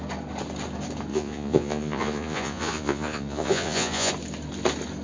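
A cosmetics mailer box and its wrapping being handled and unpacked by hand: irregular crinkling and rustling with scattered small clicks, and one sharper click a little under one and a half seconds in.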